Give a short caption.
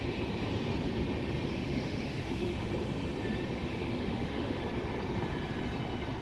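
Long express train's red-and-grey LHB passenger coaches passing at speed, their wheels clicking rhythmically over the rail joints.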